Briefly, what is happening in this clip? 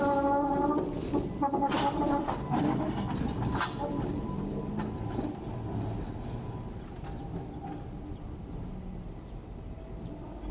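Hong Kong double-decker electric trams running on street track.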